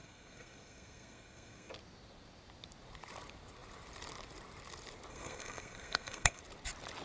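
Spinning reel being cranked, a quiet whir of the gears and line winding in, with a few light clicks and one sharp tap a little before the end.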